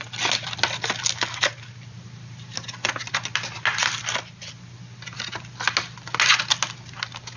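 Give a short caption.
A lovebird's beak nibbling and tearing at a paper strip: irregular sharp paper snips and crackles, some louder than others, over a steady low hum.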